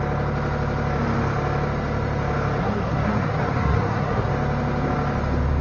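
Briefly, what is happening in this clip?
Ford backhoe's engine running steadily as its bucket digs out a tree stump.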